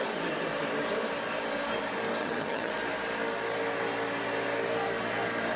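1981 Hoover Junior U1040 upright vacuum cleaner, a 300-watt machine, running steadily on a shaggy rug with a constant motor hum.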